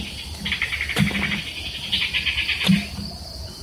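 A long-handled hand tool chopping into the ground in dull thuds, twice, about a second and a half apart. Insects trill through the middle of it.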